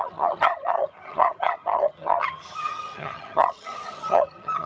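West Highland White Terrier barking in rapid, high yaps, several a second, which break off about halfway and return as a few single barks near the end.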